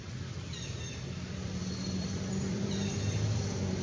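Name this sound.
engine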